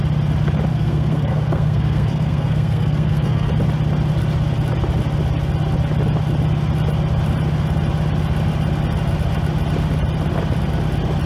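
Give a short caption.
Harley-Davidson Road King's V-twin engine running at road speed with wind and road noise.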